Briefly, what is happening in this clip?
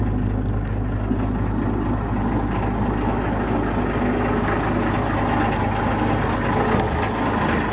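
A 110 hp six-cylinder Mercedes diesel in a barge running steadily just after a cold start, an even drone.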